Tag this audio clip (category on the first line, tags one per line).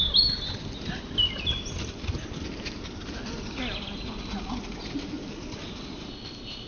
Soundscapes > Nature
artistic-intervention
nature
Dendrophone
field-recording
alice-holt-forest
natural-soundscape
weather-data
soundscape
sound-installation
data-to-sound